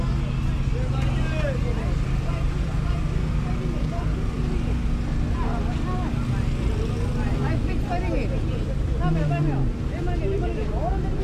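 Babble of many voices in a busy outdoor market crowd, over a dense low rumble with a steady low hum that comes and goes.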